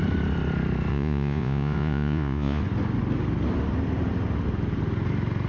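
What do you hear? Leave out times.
Engine of a 250cc KTNS RA2 Cyclone cruiser motorcycle running steadily.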